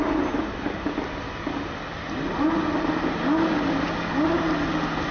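Mercedes-AMG GT63 S's twin-turbo V8, tuned with aftermarket turbos and downpipes, running at low speed with short throttle blips, the revs rising and falling: one at the start, then three about a second apart later on, over a steady low drone.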